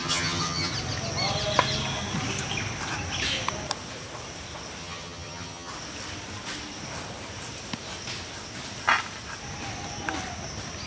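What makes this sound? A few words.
ambience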